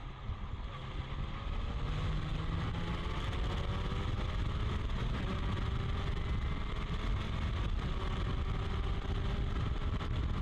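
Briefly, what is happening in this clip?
1984 Royale S2 sports racer's engine running hard on track, its pitch climbing again and again through the gears, under heavy wind noise on the camera microphone.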